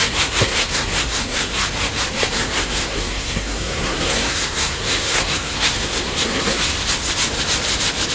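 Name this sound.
cloth rubbing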